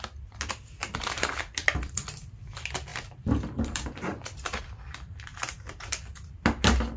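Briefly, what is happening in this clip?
Clear plastic parts bag crinkling and rustling as it is handled, cut open and emptied, in a run of irregular crackles.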